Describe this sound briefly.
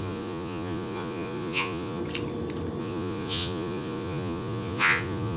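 A metal fork clicking and scraping against a bowl a few times while eating.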